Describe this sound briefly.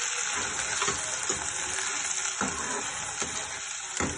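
Chopped onions sizzling in hot mustard oil in a frying pan for a tadka, stirred with a steel ladle that scrapes and taps on the pan now and then.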